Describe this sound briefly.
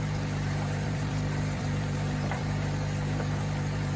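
Aquarium air pump humming steadily, with faint bubbling from the aerated tank.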